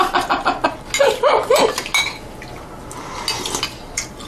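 Metal spoons and chopsticks clinking against ceramic bowls and plates during a meal, as scattered short clicks. Laughter trails off at the start, and a short vocal sound comes a little over a second in.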